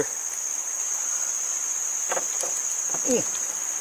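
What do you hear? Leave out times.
A steady, high-pitched drone of insects from the surrounding forest, with a few brief knocks and clicks scattered through it.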